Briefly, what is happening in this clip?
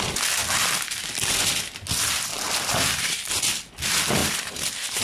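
Small clear plastic packets of diamond-painting drills crinkling and rustling as they are handled and dropped into a plastic sack. The rustling is continuous, with a few brief pauses.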